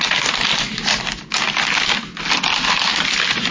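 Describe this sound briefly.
MRE retort pouches and the plastic flameless ration heater sleeve crinkling and rustling as the pouches are pushed into the sleeve, a dense, continuous crackle of plastic with only brief pauses.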